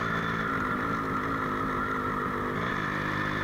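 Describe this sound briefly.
Yamaha RXZ's two-stroke single-cylinder engine running while the bike is ridden.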